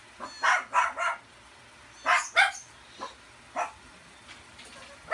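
Dog barking: a string of short, sharp barks, some in quick runs of two or three, the last one near the end.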